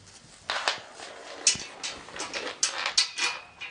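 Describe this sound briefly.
Irregular clatter, clicks and knocks as a metal desk frame, screws and a hand screwdriver are handled while a wooden panel is fastened to the frame.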